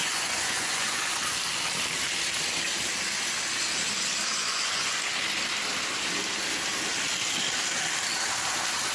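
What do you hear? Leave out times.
Lionel tinplate toy trains running on tubular metal track: a steady rumble and clatter of metal wheels and electric motors, swelling louder and fading again several times as trains pass close.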